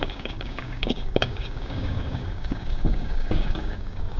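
A few sharp plastic clicks and knocks in the first second and a half as a red plastic funnel is pulled out of an outboard motor's oil filler neck, then a low rumble building toward the end.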